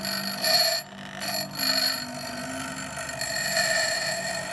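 Double-wheel bench grinder running, with a small steel rod held against its abrasive wheel, throwing sparks. The grinding hiss swells and eases several times as the metal is pressed on and lifted, over the motor's steady tone.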